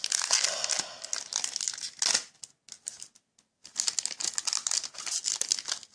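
Foil Pokémon trading-card booster pack wrapper crinkling as it is handled and opened, in two stretches of crackling with a short quiet pause between them.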